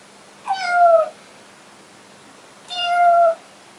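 A young tabby kitten meowing twice, about two seconds apart. The calls are short, high and fairly quiet; the first dips slightly in pitch and the second holds steady.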